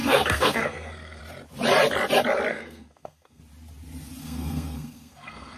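A large animal roars loudly twice, about a second and a half apart, then gives a quieter, lower growl.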